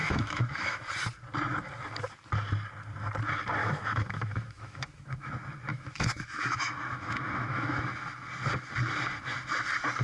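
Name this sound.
snowmobile engine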